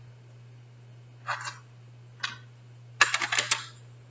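Letter cards being set into a blue plastic card holder: light clicks and taps, one about one and a half seconds in, another a second later, and a quick cluster of several clicks a little past three seconds in.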